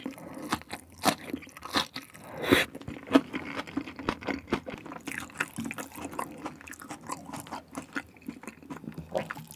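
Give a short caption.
Close-miked eating sounds: wet chewing and lip smacks over black-bean-sauce noodles and crispy chicken, with many small clicks throughout.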